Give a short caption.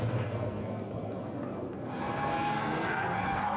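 Drift cars' engines revving up and down hard while their tires squeal and skid through the slides.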